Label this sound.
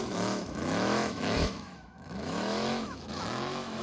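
truck engine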